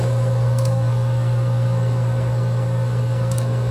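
Two faint computer-mouse clicks, about a second in and near the end, as the NVR's camera view is switched to full screen, over a steady low electrical hum with a faint high tone.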